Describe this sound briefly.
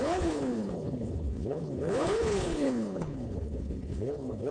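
Yamaha R6 inline-four sportbike engine through an aftermarket SC-Project slip-on exhaust, revved in a series of quick throttle blips. Each blip rises sharply in pitch and falls back to idle, some higher than others.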